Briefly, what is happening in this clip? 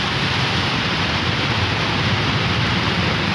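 Loud, steady hiss of heavy rain with floodwater rushing along a street.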